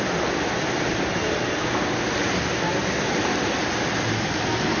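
Steady hum of a large indoor shopping-centre atrium: ventilation noise and a faint murmur of distant voices echoing.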